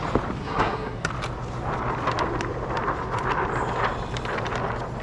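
Sheet of plastic window tint film rustling and crackling as it is lifted, shifted and smoothed by hand, with many short sharp crinkles, over a steady low hum.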